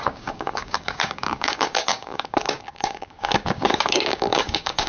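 Plastic wrapping of a Num Noms blind pack being torn open and crinkled by hand: a run of irregular crackles and snaps, busiest about a third of the way in and again toward the end.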